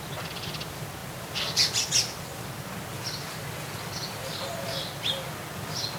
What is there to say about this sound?
Day ambient in countryside in Mediterranean Spain,
Sound hunter from Valencia, Spain
ambiance, ambience, ambient, birds, chicharras, countryside, crickets, field-recording, fire-crackers, mediterranean, nature, pines, summer, trees, wind, windy